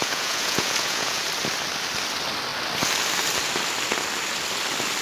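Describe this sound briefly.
Heavy rain drumming on a plastic sheet roof overhead.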